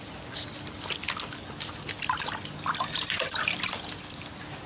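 Water splashing and dripping in a plastic tub as a small dog shifts in the water and climbs out: a scatter of small, irregular splashes, loudest about three and a half seconds in.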